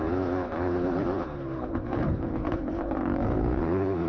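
1971 Suzuki TM400 Cyclone's single-cylinder two-stroke engine revving up and down as it is ridden around a motocross track, heard from on board, its pitch rising and falling again and again.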